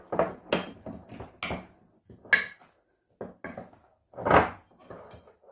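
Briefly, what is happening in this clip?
Wooden spatula stirring dry flour mix in a bowl.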